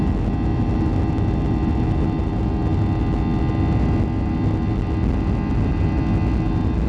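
Boeing 737-800's CFM56-7B turbofan engines running steadily at low power while the airliner taxis, heard inside the cabin over the wing. It is a constant rumble with a steady whine of several tones on top.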